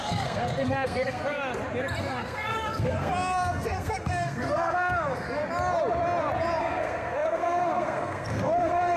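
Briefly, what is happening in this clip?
A basketball being dribbled on a hardwood gym floor during a game, with players' footsteps and indistinct shouting voices in a large gym.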